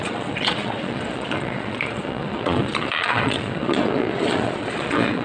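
Eating rice and curry by hand from a steel plate: wet squishing of food mixed with the fingers, and small clicks and scrapes of fingers on the metal plate, with a louder click and scrape about two and a half seconds in.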